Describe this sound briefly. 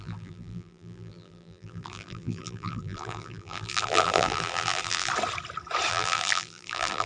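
Shallow muddy water splashing and sloshing in uneven surges as a person wades through a flooded rice field, churning the water with legs and hands and tugging up plants.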